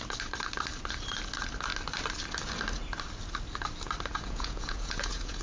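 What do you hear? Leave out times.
Wooden stick stirring thick acrylic paint, thinned with a squirt of water, in a plastic cup: faint, irregular little clicks and scrapes as the stick works the paint against the cup.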